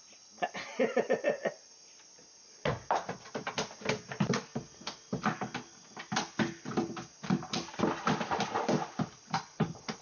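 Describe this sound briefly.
A freshly landed piranha flopping on the wooden floorboards of a boat.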